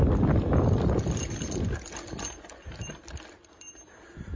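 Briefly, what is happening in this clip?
Mountain bike rolling fast down a dirt trail: wind rumble on the microphone mixed with the rattle and clicking of the bike and tyres over the bumps.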